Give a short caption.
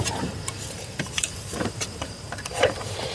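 A few sharp clicks and taps of metal and plastic parts being handled in a minivan's engine bay.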